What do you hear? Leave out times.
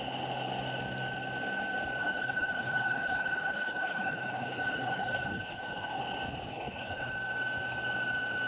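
3/4-inch scale gas-fired Allchin live-steam traction engine model running, heard as a steady high whistle that drops out briefly a few times.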